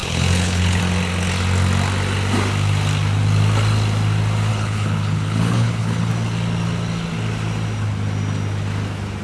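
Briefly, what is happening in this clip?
Long-tail boat (vỏ lãi) engine running fast.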